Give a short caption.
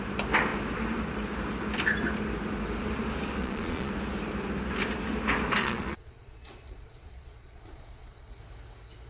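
Dump truck's diesel engine running steadily with a low hum while the raised bed tips out a load of dirt, with scattered knocks and clatter.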